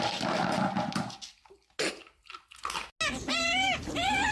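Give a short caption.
A dog's plastic slow-feeder bowl clattering on a wooden floor, with crunching and scattering kibble and a couple of sharp knocks.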